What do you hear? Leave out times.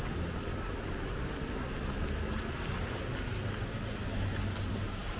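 Rain falling in a city street, with many small, scattered drop ticks over a steady low rumble of traffic.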